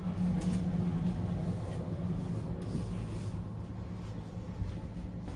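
Steady electrical hum and rumble inside the passenger saloon of an NMBS MS75 electric multiple unit, with a few short hisses. Slightly louder in the first two seconds.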